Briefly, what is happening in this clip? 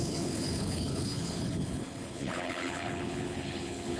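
Align T-Rex 600 EFL Pro electric RC helicopter in flight: a steady hum of rotor blades and electric motor.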